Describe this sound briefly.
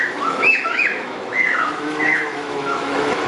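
A young child's high-pitched squeals and babbling, in a string of short rising-and-falling cries.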